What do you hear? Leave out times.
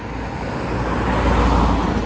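Road traffic running steadily, with one vehicle passing close.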